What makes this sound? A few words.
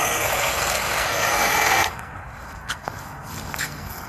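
chainsaw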